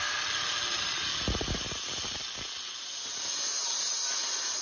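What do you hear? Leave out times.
Angle grinder grinding the steel jaw of a locking C-clamp.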